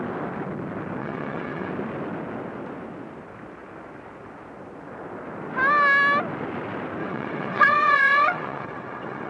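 Surf washing against the rocky shore, steady throughout. About five and a half seconds in, a young girl calls out twice, two long wavering cries about two seconds apart.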